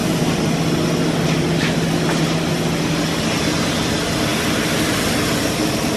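Steady hum and hiss of a kitchen fan motor. A few even low tones run under an even hiss.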